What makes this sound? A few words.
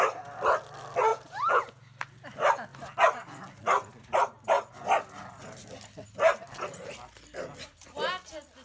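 dog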